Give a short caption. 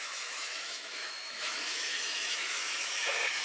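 Numatic Henry cylinder vacuum cleaner running, its hose nozzle sucking air over a fabric car seat with a steady rushing hiss and a few short scrapes of the nozzle on the cloth.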